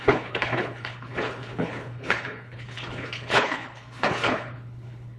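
Clattering and rustling as bath-salt jars are handled and one jar's lid is taken off: a string of irregular clicks, knocks and scrapes that stops a little after four seconds in.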